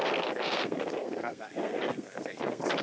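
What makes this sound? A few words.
wind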